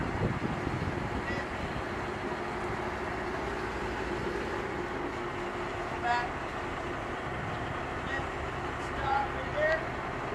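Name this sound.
hydraulic pump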